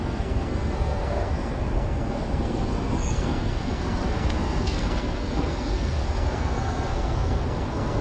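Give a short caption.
Steady city traffic and road noise heard from a bicycle riding through wet streets in the rain, heaviest in the deep low end, with no distinct single event.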